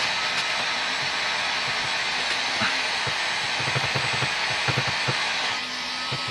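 Heat gun blowing steadily on a low setting, warming vinyl film as it is smoothed onto a worktop. A few soft low knocks come through about halfway through, and the blowing drops a little near the end.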